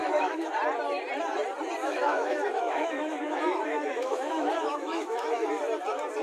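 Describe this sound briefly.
A crowd of people talking over one another, many voices overlapping at once with no single speaker standing out.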